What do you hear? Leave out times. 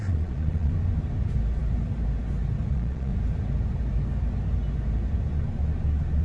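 Coach bus travelling on the road: a steady low rumble of engine and tyres.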